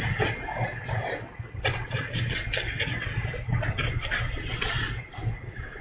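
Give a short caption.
Oil-paint brush strokes on canvas: short, scratchy strokes coming and going irregularly, over a steady low hum.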